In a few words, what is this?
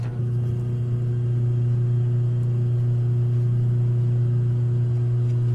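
sewing machine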